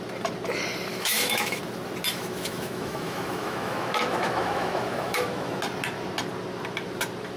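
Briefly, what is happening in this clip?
Stick (arc) welding on a steel socket: the arc crackles and sputters unevenly, with sharp pops scattered throughout, over a steady faint hum.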